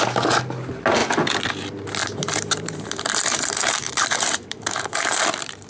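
Foil wrapper of a baseball trading-card pack being torn open and peeled apart by hand, a run of crackling rips and crinkles.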